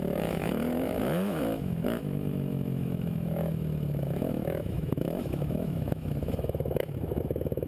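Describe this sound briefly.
KTM dirt bike engine revving up and down as it rides a sandy, bumpy motocross track, its pitch rising and falling with each throttle change and gear shift.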